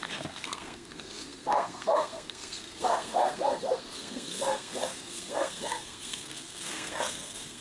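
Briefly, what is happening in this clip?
A dog barking repeatedly.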